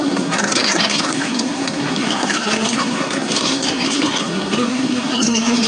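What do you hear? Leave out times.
Street-stall ambience: a steady low hum under a hiss, with many short high chirps and squeaks scattered throughout.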